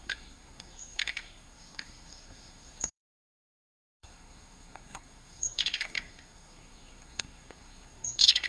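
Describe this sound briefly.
Small cage birds giving short, high chirps in scattered clusters, mixed with sharp little clicks.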